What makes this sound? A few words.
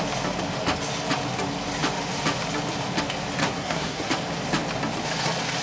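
stir-frying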